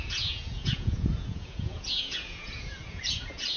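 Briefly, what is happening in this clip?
Small birds chirping: many short, quick, downward-sweeping notes repeated throughout.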